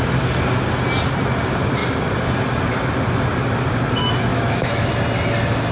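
Steady engine drone and cabin noise heard from inside a Scania Kurb Euro 4 city bus under way, with one sharp click about four and a half seconds in.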